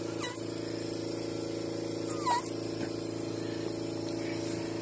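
Vacuum pump of a teat milker running with a steady hum while a teat is stripped out, with two short high squeaks about half a second and two and a half seconds in.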